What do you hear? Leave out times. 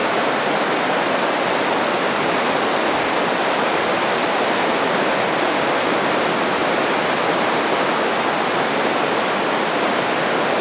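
Spokane Falls in heavy flow: a loud, steady rush of falling water and churning whitewater, even and unbroken throughout.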